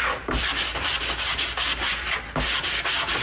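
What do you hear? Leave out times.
Hand-sanding the painted edge of a round wooden tray with a sanding block: quick back-and-forth rubbing strokes, with a few louder knocks along the way.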